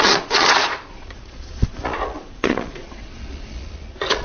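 A hand wrench tightening 3/8-inch lag screws that fix a wooden mounting block to the bench leg set: two rattling clatters in the first second, then scattered metallic clicks and knocks.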